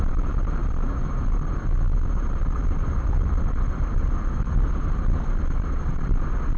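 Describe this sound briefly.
Road and engine noise of a car driving at highway speed, recorded by a dashcam inside the car: a heavy, steady low rumble with a thin, steady high tone over it.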